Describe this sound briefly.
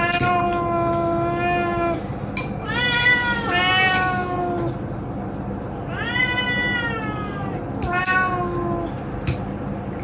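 Domestic cat meowing in protest while its claws are being clipped: about six calls.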